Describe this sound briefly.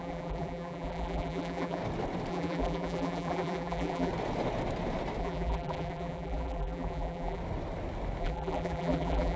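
Steady rumble of road traffic and vehicle noise.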